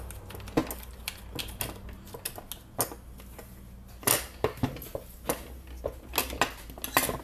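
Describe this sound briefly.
Scattered clicks and clacks of a screwdriver working on the plastic housing of a Bosch GSB 20-2 drill, undoing the screws of a carbon-brush holder.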